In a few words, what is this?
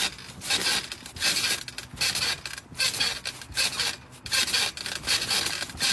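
microphone handling noise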